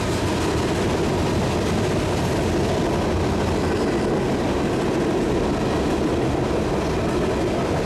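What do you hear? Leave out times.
Freight cars of a passing CSX manifest train (tank cars, centerbeam lumber flatcars and covered hoppers) rolling by on steel wheels: a steady, even rumble of wheels on rail.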